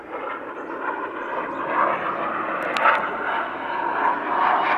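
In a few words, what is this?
jet aircraft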